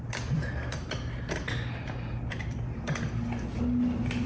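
Irregular sharp metallic clicks and taps, about a dozen, as a wrench is worked on the top nut of a shock absorber.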